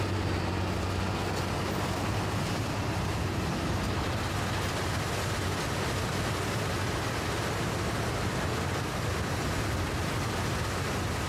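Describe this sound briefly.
Combine harvester running while harvesting dry maize: a loud, steady rush of machine noise.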